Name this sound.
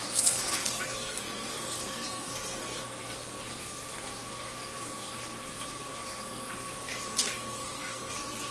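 room tone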